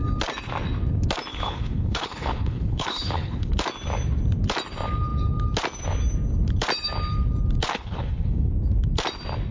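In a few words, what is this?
pistol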